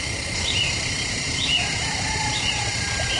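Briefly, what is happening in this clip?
Tropical outdoor ambience: a steady, high-pitched drone of insects.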